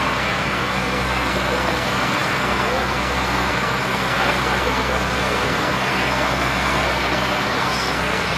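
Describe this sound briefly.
Diesel engine of a tracked excavator running steadily.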